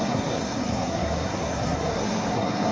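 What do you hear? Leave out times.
Doosan DX420 excavator's diesel engine running under hydraulic load as its boom is moved, the engine note shifting in pitch a few times.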